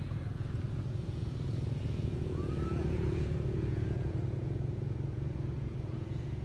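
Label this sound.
vehicle engine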